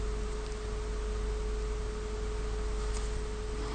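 A faint, steady single-pitched tone held without change, over a low background hum.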